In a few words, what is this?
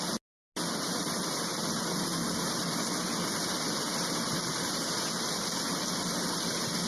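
rain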